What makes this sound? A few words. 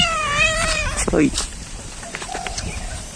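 cat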